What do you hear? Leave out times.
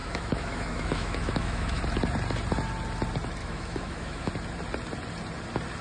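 Rain pattering.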